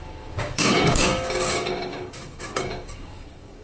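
Steel cookware clanking on an iron kadai: a light clink, then a loud metal clank about a second in that rings and fades, and another smaller clink near three seconds.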